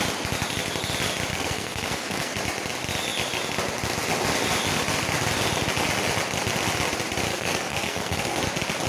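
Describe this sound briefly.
A long string of firecrackers going off in a dense, unbroken crackle.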